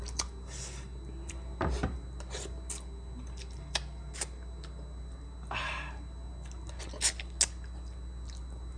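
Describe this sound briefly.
Close-miked mouth sounds of someone eating vinegar-stewed milkfish off the bone: soft chewing, sucking and wet lip smacks, with a handful of sharp clicks scattered through. A steady low hum runs underneath.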